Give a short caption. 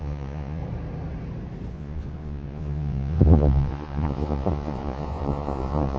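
A car driving, its engine and road noise a steady low hum.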